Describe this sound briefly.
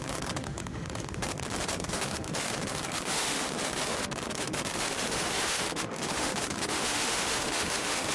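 Blizzard wind blowing hard across the microphone: loud, steady wind noise.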